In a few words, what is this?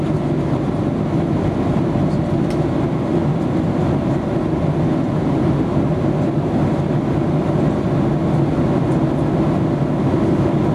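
airplane cabin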